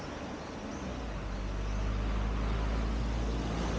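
A small truck driving past close by: engine hum and tyre noise on asphalt build to their loudest about two seconds in, then ease slightly as it moves away.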